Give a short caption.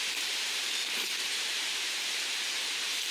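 Steady forest background hiss, with a few soft clicks and rustles from hands picking chanterelle mushrooms in the leaf litter.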